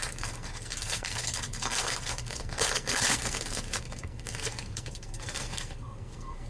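Foil trading-card pack wrapper being torn open and crinkled in the hands, a rapid crackling for about six seconds before it quiets down.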